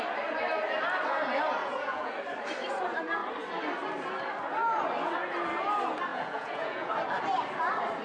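Many people talking at once: steady, overlapping party chatter in a large hall, no single voice clear.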